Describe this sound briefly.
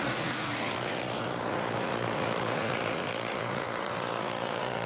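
Junior dragster's single-cylinder engine running at high revs down the drag strip, its pitch climbing as the car accelerates.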